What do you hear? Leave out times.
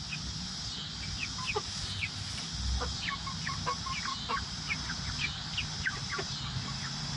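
Silkie hens and chicks clucking softly with short calls while pecking at grain on the ground.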